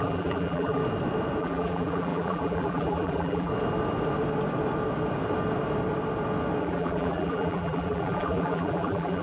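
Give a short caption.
Cabin noise of a Bombardier CRJ-700 climbing after takeoff: the steady roar of its rear-mounted turbofan engines and rushing air, with several steady whining tones over it.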